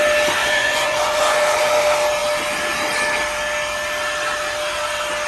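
Jupiter JP-6000 cordless air gun running on its highest (second) speed: a steady motor whine over the rush of blown air.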